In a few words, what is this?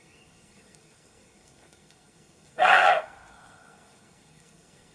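roe deer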